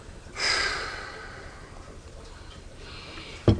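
A man sighs out heavily, a hissy breath about half a second in, then gives a brief low grunt near the end.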